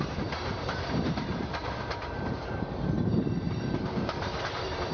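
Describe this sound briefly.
Freight cars rolling past at close range.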